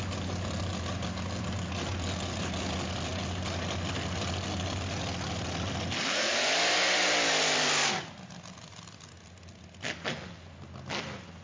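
Front-engine dragster's engine idling steadily, then revved hard about six seconds in for a burnout, the rear tyres spinning with a loud hiss. About two seconds later the sound cuts off abruptly to the same engine heard fainter from down the track, its revs rising and falling.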